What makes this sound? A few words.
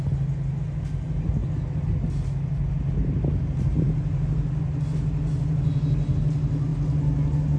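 car engine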